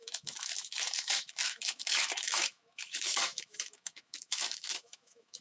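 Foil wrapper of a hockey card pack being torn open and crinkled as the cards are pulled out: a run of sharp rustles and crackles that thins out about four and a half seconds in.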